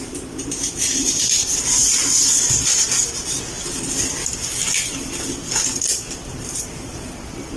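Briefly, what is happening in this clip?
Hands rustling through a kinky curly hair closure and its lace on a wig cap, in irregular soft bursts with scattered light clicks.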